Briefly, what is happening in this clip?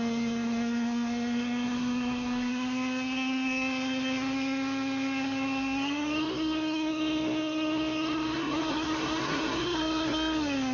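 Electric motor and propeller of a Horizon Hobby Stryker RC flying wing in flight, heard from a camera on the airframe.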